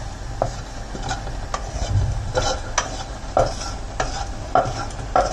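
Wooden spatula stirring dry spices around a non-stick kadai as they dry-roast, scraping the pan and knocking against it roughly once or twice a second. The sharpest knocks come in the second half.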